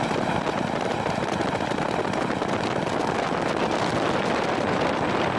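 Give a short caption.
Helicopter in flight heard at very close range: steady, dense rotor and engine noise mixed with heavy wind rush on the microphone, with a faint high whine running through it.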